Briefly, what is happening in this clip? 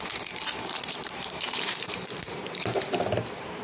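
Printed label being peeled and torn off a plastic face cream jar.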